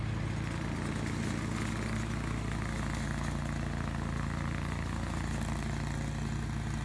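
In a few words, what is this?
lawn mower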